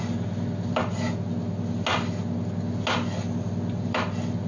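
Kitchen knife slicing a red pepper on a wooden cutting board: a sharp knock of the blade on the board about once a second.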